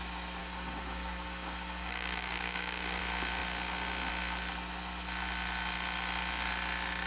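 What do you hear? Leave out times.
Sony SL-HF500 Betamax VCR running in playback with its case open.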